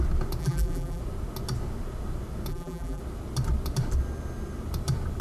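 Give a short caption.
Irregular clicking of a computer mouse and keyboard while drawing with the pen tool: a dozen or so short clicks.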